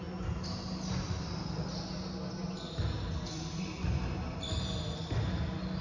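Children playing a ball game on a hardwood gym floor: a mix of shouts and chatter with the thuds of a bouncing ball, echoing in a large hall.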